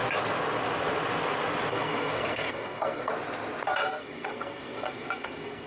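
Beaten egg sizzling as it fries in a hot pan, an even hiss that dies down about four seconds in, with a few light clicks just before it fades.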